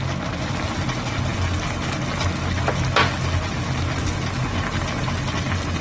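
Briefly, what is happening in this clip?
Instant ramen broth simmering in an aluminium mess tin over a gas burner: a steady low burner rumble under soft, crackling bubbling.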